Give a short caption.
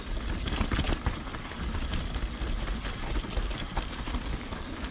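Mountain bike riding dirt singletrack: wind rushing over the microphone and tyres rolling on the trail, with scattered clicks and rattles from the bike.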